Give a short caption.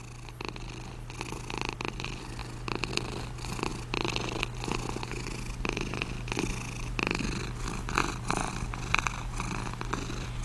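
Domestic ginger-and-white cat purring steadily while its belly is rubbed, with scratchy rustling of hands in its fur.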